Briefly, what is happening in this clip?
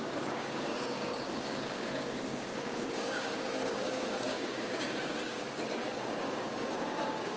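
Steady din of busy street traffic: motor vehicles running, with no single event standing out.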